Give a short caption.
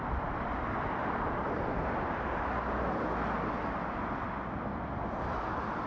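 Steady traffic noise of lorries and cars passing at speed.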